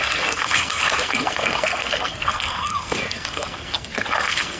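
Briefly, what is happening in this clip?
A hooked fish thrashing at the surface of a pond as it is pulled toward the bank.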